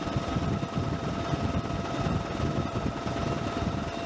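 MV-22 Osprey tiltrotor's twin turboshaft engines and proprotors running as it hovers and sets down on a ship's flight deck: a steady, low, pulsing rumble with a faint steady whine.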